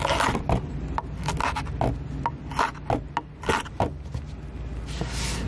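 Kitchen knife dicing a red pepper on a wooden cutting board: a quick, irregular run of blade strikes on the board that stops about three and a half seconds in, followed by a short scrape.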